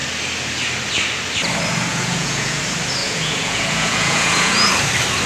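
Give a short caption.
Steady hiss of outdoor background noise, with a few faint, brief bird chirps.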